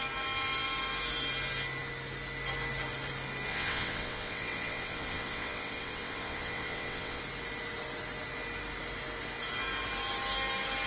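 Hermle five-axis CNC machining centre milling a metal part: a steady whine from the spindle over the continuous hiss of the cutter and coolant, swelling briefly about three and a half seconds in and again near the end.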